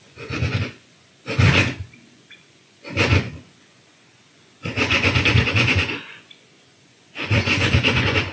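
Hands rubbing against the glass of a swing-top jar in six rough, swishing bursts, the last two longer than the rest.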